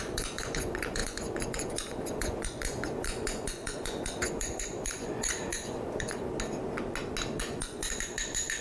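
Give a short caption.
Metal wire whisk tapping and scraping against glass bowls while cornstarch is knocked out of a small glass bowl into beaten egg yolks.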